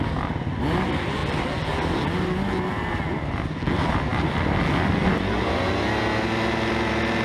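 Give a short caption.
Motocross dirt bike engine revving hard under race acceleration, its pitch climbing and dropping again and again as it works through the gears, with other dirt bikes running close by.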